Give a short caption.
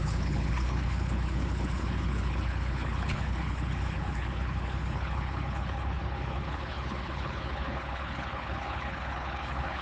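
Tractor engine running at idle with a steady thin whine.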